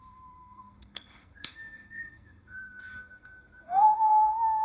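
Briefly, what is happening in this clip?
African grey parrot whistling a string of clear held notes that step between pitches.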